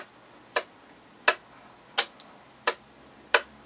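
A string of sharp, evenly spaced ticks, about three every two seconds, over a quiet background.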